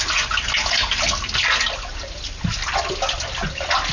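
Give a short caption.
ISO 46 hydraulic oil pouring from a plastic gallon jug into an open machine gearbox, the stream splashing onto the gears in long stretches. A few sharp knocks from handling the jug.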